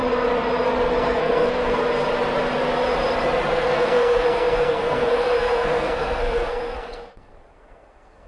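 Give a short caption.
Class 91 electric locomotive and its InterCity 225 coaches approaching on the East Coast Main Line, the running noise with a steady electric hum growing steadily louder as the train nears.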